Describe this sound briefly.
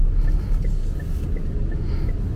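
Low, steady rumble of a car's engine and tyres heard from inside the cabin as it drives slowly.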